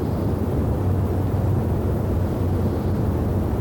Valdivia, Chili - LCQA AMB PUNTA CURIÑANCO EL OLIVILLO MORNING BIRDS PRECISE MS MKH MATRICED
This is a recording of a forest 'el Olivillo' in the Área costera protegida Punta Curiñanco. I used Sennheiser MS microphones (MKH8050 MKH30) and a Sound Devices 633.
Provincia de Valdivia, Región de Los Ríos, Chile, 24 August 2022, 12:00